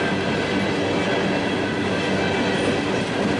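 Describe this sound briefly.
Empty CSX coal hopper cars of a freight train rolling past close by: a steady, loud rumble of steel wheels running on the rails.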